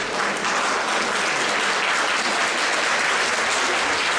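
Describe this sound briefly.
A theatre audience applauding.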